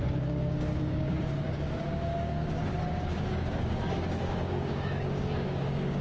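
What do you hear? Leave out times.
City bus engine and drivetrain running as the bus drives, heard from inside the cabin.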